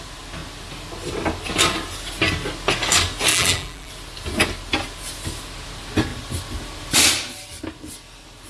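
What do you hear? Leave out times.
Sheet-metal access cover of an HP EliteDesk 800 G1 small-form-factor computer case being lowered onto the chassis and slid shut: a run of metal knocks and scrapes.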